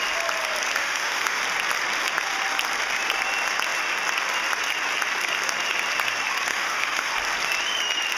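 Audience applauding steadily, with a few short high calls over the clapping.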